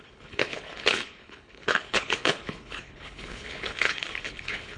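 Plastic courier wrapping sealed with packing tape being crinkled and pulled open by hand, in short irregular crackles that are busiest around two seconds in.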